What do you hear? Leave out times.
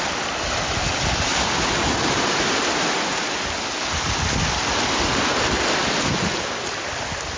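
Small sea waves washing against a rocky shore.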